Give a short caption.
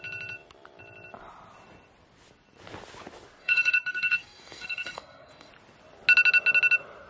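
iPhone alarm ringing.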